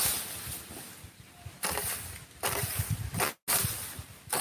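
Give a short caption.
A long-handled hoe chopping into dry, grassy soil and scraping through it, stroke after stroke.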